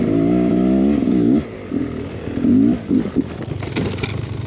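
Dirt bike engine revving hard for about a second and a half on a steep climb, then breaking into short throttle blips as the bike comes to a halt on the slope.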